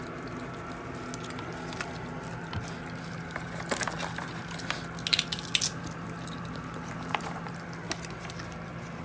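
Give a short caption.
Skunks and raccoons eating peanuts and seed on a wooden deck: scattered crunching and chewing clicks, over a steady low hum.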